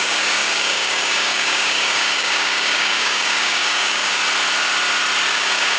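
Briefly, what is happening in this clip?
Pressure washer running steadily, driving a 24-inch VEVOR stainless-steel surface cleaner whose spinning spray arm jets water onto concrete. It makes a constant loud hiss of spray over the machine's steady hum.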